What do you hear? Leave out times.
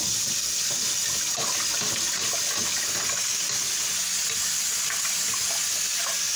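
Kitchen faucet running into a saucepan in a stainless steel sink, with a few small clinks and knocks.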